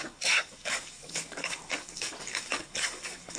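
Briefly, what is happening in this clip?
Close-miked eating sounds: noodles being slurped and chewed, with many small sharp clicks of chopsticks against plates and bowls.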